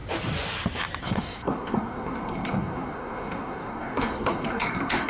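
A push broom sweeping a laminate floor. About two seconds in, a steady electrical hum starts from a guitar amplifier, with a few sharp clicks as cables are handled at its pedalboard.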